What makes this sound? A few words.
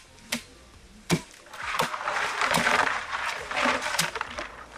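stick knocking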